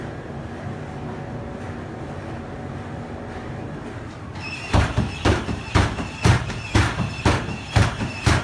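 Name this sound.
tea machine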